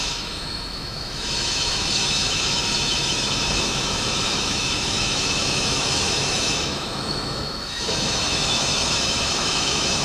A short recording with a microphone i made.
Ústecký kraj, Severozápad, Česko, 26 November